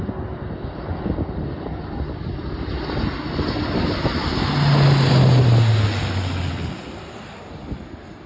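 Lockheed C-130 Hercules four-engine turboprop flying low past, its propeller drone swelling to a peak about four and a half seconds in, then dropping in pitch and fading as it goes by.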